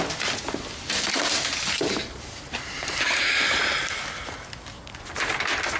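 Rustling and flapping of a thick stack of fanfold computer printout paper as it is handled and bent, with scattered sharp clicks and a longer rustle about two and a half seconds in.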